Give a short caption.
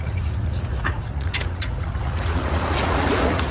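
Seawater lapping and trickling among concrete tetrapod blocks, over a steady low rumble.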